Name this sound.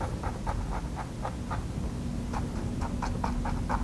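paintbrush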